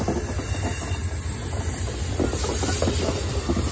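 Amtrak Amfleet I passenger coaches rolling past close by as the train departs: a steady low rumble of steel wheels on rail, with quick irregular clatters and a hiss over it.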